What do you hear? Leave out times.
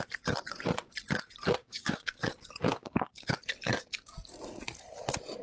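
Shaved ice topped with passion fruit pulp being crunched and chewed close to a clip-on microphone.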